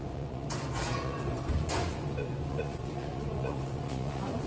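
Sandwich-counter work at a Subway shop: a few light clicks and one sharp knock about one and a half seconds in, like a lid or door being shut, over a steady low machine hum.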